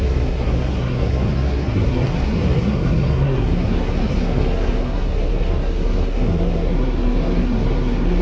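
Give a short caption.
Piper PA-28's piston engine and propeller droning steadily, heard inside the cockpit during a practice clean stall.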